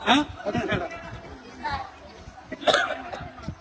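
A few short bursts of people's voices, brief utterances with quieter gaps between them.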